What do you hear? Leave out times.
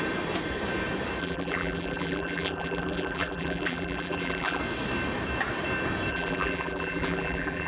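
Freight train rolling through a grade crossing.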